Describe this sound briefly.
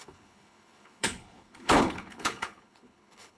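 A few sharp clicks and rattles at a door, its knob and latch.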